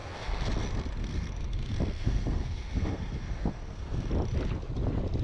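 Strong, gusty wind buffeting the microphone: a loud low rumble with uneven bumps.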